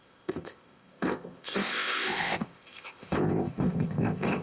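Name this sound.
cordless drill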